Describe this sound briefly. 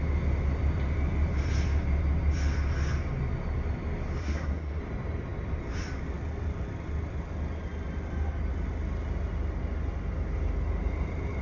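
Steady low rumble of marine engines alongside a ship's hull, with water churning at the waterline and a faint steady whine.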